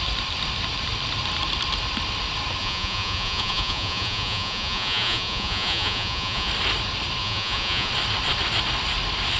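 A cloth scrubbing over the face of a flat stone grave marker: short scratchy rubs at irregular intervals, over a steady background hiss.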